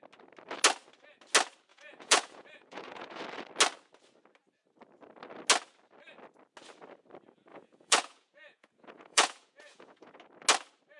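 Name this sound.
gunshot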